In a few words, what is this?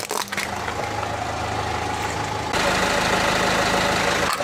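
plastic crushing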